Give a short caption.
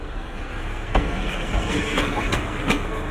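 Kominato Railway KiHa 200-series diesel railcar (KiHa 211) rolling slowly past during shunting, its diesel engine running.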